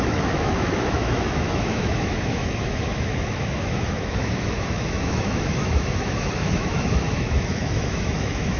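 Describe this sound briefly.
Flooded river pouring through rocky rapids and falls: a loud, steady rush of churning water with no let-up.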